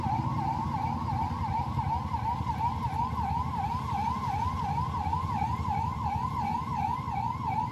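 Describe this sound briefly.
Police siren in a fast, repeating yelp over the rumble of several police motorcycles riding slowly in a group.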